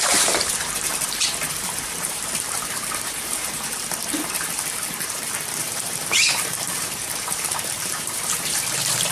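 Water running steadily in a continuous gush, with a few short sharp sounds over it: one near the start, a click about one and a half seconds in, and another about six and a half seconds in.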